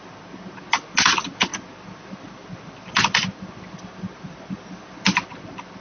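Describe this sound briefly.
Typing on a computer keyboard.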